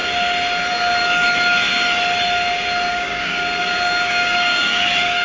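Cordless stick vacuum running on carpet: a steady high-pitched motor whine over the rushing hiss of its suction.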